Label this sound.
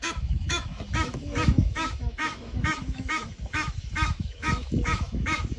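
duck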